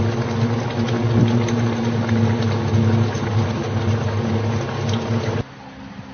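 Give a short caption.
Pot of pork sinigang broth bubbling at a boil, small pops over a steady low hum.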